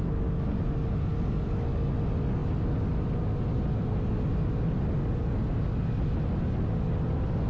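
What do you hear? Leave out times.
Heavy wind rush on the microphone over a Honda NT1100's parallel-twin engine running at highway speed.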